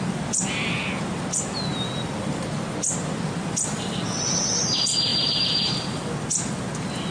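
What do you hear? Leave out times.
Birds chirping.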